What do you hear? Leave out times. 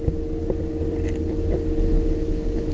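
Wind rumbling on the microphone over a steady low hum, with scattered clicks and crunches of handling and footsteps in snow.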